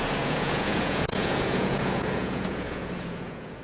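Steady rushing outdoor noise with a faint low hum, dipping out briefly about a second in and fading toward the end.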